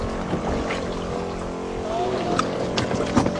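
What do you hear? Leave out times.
A small engine running with a steady hum, with scattered knocks and clatter from gear on the boat.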